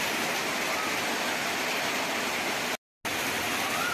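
Steady rain falling on trees and foliage, an even hiss, broken by a split-second dropout about three seconds in.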